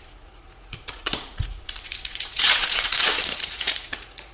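Crinkling and rustling of trading-card packaging as cards are handled, loudest from about two and a half to three and a half seconds in, with a few light clicks.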